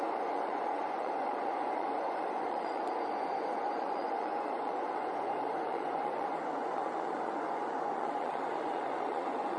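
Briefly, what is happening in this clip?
Steady cabin noise of an airliner in flight: the even rush of jet engines and airflow heard from a window seat over the wing.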